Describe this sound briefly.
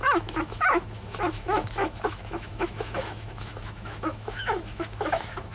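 Five-day-old Labrador retriever puppies squeaking and whimpering as they jostle to nurse at their mother: many short, high squeals that rise and fall in pitch.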